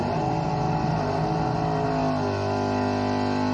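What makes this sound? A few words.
car engine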